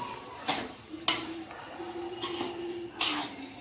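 A metal spoon stirring and scraping semolina halwa in a metal pan: several separate scrapes about a second apart as sugar is mixed in.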